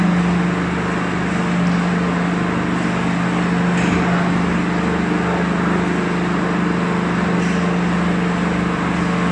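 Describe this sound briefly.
Electric-motor-driven steel wire shredder running with a steady low hum and drone.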